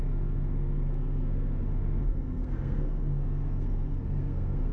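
Bobcat E42 mini excavator's diesel engine running steadily, with the hydraulics working as the boom lifts.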